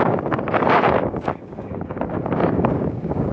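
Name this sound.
wind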